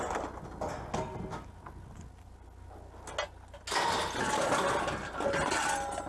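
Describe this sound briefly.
Scrap metal clanking and crashing as pieces are tossed off a wooden trailer bed onto a scrap pile: several separate loud crashes with quieter rattling and clinking between them.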